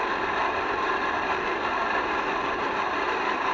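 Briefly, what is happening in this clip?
Small boat motor running steadily with a whirring, even pitch, close to the microphone at the waterline.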